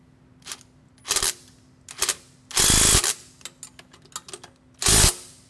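Cordless impact wrench hammering in three short bursts, a brief one, then two of about half a second, as it runs bolts tight on the APU's exhaust flange, with small clinks of the hand wrench and socket between.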